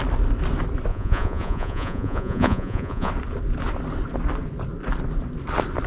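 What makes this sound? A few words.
footsteps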